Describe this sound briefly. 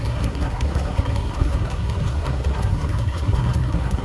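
Diesel engines of a loaded dump truck and an excavator idling steadily.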